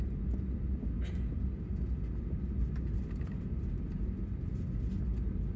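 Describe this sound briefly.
Steady low rumble of airliner cabin noise aboard an Airbus A320neo, with a few faint clicks and rattles mixed in.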